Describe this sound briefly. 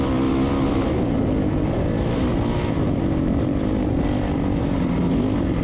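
An engine running steadily at a fairly constant speed, its pitch wavering slightly up and down.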